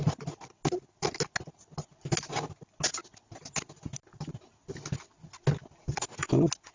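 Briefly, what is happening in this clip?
Plastic laptop battery case being pried and cut open with a hook-bladed knife: a string of clicks, cracks and knocks.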